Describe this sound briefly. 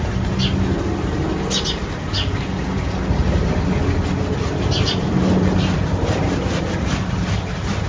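Stiff bristle brush dabbing and scrubbing oil paint onto a stretched canvas, soft scratchy strokes over a steady low hum, with a few short high chirps here and there.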